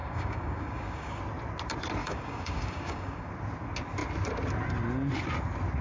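BMW E39 520i engine running at idle, a steady low rumble, with a quick cluster of sharp clicks about two seconds in and a brief whirring glide near the end.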